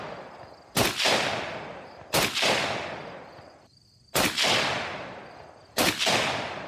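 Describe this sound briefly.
Six rifle shots from a 7.62x39 AR-style rifle with a 16-inch barrel, firing bulk steel-case ammunition.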